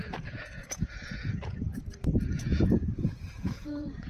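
Wind buffeting the microphone in gusts on an exposed hilltop, swelling from a little past halfway, over a steady higher hiss. A short pitched call sounds right at the start and a brief low tone near the end.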